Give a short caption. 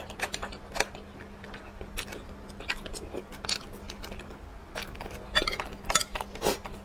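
Close-miked eating sounds.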